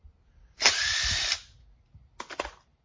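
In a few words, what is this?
power drill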